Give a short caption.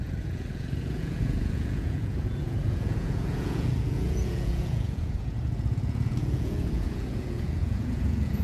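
Street-market ambience dominated by motorbike and scooter traffic, a steady low hum of engines passing along the street.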